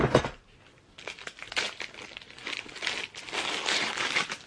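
A short knock about a quarter second in, then the crackling crinkle of a mini ice cream cone's wrapper being torn and peeled off.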